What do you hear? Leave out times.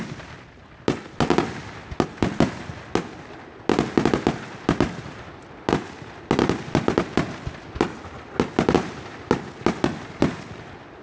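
Aerial firework shells bursting in a long, irregular series of loud bangs, often several in quick succession, each with a short echo.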